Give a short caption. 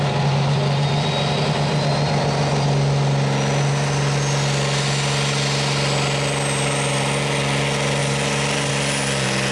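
Vintage Volvo truck's turbo diesel engine running at full throttle under heavy load while pulling a weight-transfer sled.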